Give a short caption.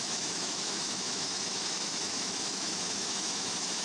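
Chicken pieces frying in blended spice paste in a wok, a steady sizzling hiss.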